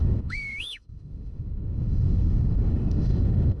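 Wind rushing over the microphone of a paraglider in flight, a steady low rumble that eases off briefly about a second in. Just before that comes one short whistle that rises in pitch and drops away. Near the end a man starts shouting.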